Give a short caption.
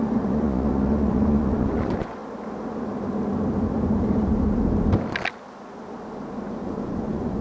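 BMW 520d's four-cylinder diesel engine and road noise heard from inside the cabin while driving, the engine note rising and falling in pitch, with a few sudden brief drops in level.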